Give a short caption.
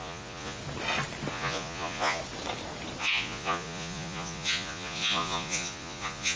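Close-miked eating sounds: wet chewing of a mouthful of butter chicken and rice, with many short mouth clicks and lip smacks.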